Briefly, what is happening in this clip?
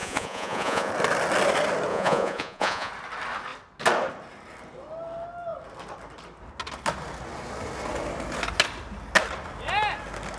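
Skateboards rolling on asphalt and concrete, with the scraping of trucks grinding along a metal handrail and a ledge. Sharp cracks of tail pops and board landings come several times.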